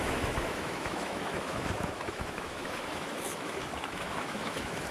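Small sea waves washing and lapping over shoreline rocks, a steady wash of water.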